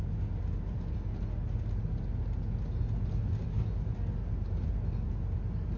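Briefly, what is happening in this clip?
Scania N230UD double-decker bus's five-cylinder diesel heard from inside the passenger saloon while under way: a steady low engine drone, the uploader's 'thrash', over road noise.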